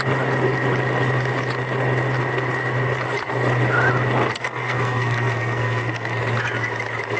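Motorcycle engine running at a steady low note while riding, with road and wind noise. Two brief knocks come about three and four seconds in.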